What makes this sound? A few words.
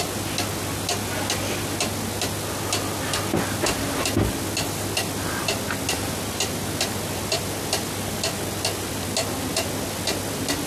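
cuckoo clock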